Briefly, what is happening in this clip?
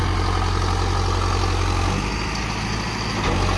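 Mahindra Arjun Novo 605 DI-i 4WD tractor's diesel engine running steadily under load as it drags a trolley through deep mud.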